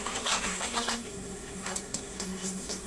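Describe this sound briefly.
Scattered light clicks and taps over a steady low hum.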